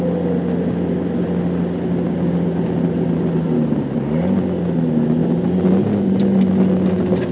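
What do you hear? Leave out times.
Car engine heard from inside the moving car, running at a steady drone.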